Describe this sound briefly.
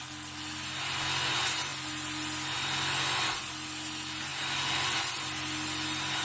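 Work Sharp Ken Onion Edition electric belt sharpener running with a steady motor hum and a thin high whine. A fillet knife's edge is drawn across the moving abrasive belt in repeated passes, each a grinding hiss.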